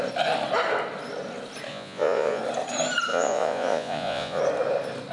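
Several dogs play-fighting, giving a string of short yips and barks that get louder about two seconds in.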